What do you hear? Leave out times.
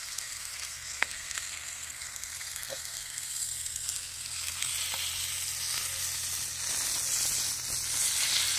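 Beef steak and garlic cloves sizzling on a ridged grill pan over a wood fire: a steady frying hiss with a few sharp pops.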